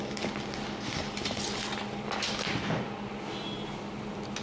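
Light rustling and scattered clicks of a plastic polariser film being handled and its backing liner peeled, with a cluster of louder crinkles about halfway through, over a faint steady hum.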